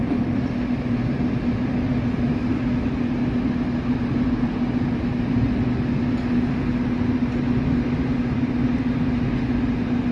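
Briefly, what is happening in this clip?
Storm wind blowing in through a building's open glass entrance doors: a steady rushing noise with a constant low hum running through it.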